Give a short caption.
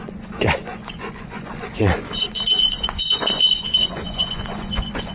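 Dogs playing.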